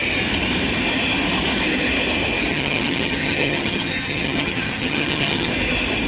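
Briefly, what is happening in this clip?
Double-stack intermodal container train passing close by: the steady, unbroken rumble and rattle of the well cars' wheels on the rails, with a thin, steady high tone running through it.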